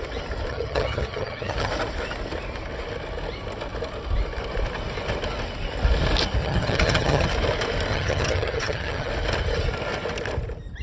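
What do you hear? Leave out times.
A 1:16 scale RC truck's small electric motor and gearbox whir steadily as it drives over dirt and rocks.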